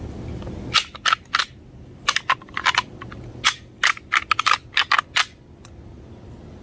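Deer rattling on a hand-held rattling call: about fifteen sharp clacks in short, uneven clusters from about half a second in to five seconds in. The rattling is kept light, imitating two bucks just testing each other out rather than a real fight.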